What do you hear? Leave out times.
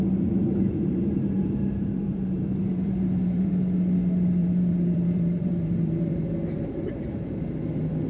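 Cabin noise of a Boeing 737-800 with its CFM56-7B jet engines running at low power.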